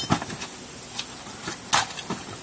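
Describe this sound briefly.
A hand tool chopping into dense, spiny plant growth.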